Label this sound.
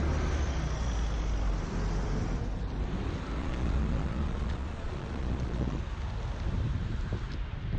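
wind noise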